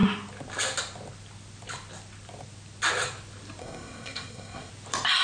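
A person drinking from a large plastic water bottle through its flip-up spout: a few separate sucks and gulps with breaths between them, then a louder breath out about five seconds in.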